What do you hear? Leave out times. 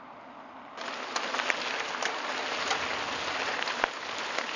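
Outdoor wind noise on the microphone, changing abruptly at several cuts.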